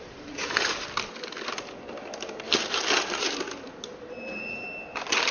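Tissue wrapping paper rustling and crinkling as sneakers are lifted out of a shoebox. The crinkling comes in irregular spells and is loudest near the end.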